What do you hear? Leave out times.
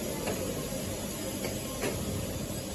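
Steady hum and hiss of running factory machinery on an automated PCB separating line, with occasional sharp clicks from the robotic handling mechanism.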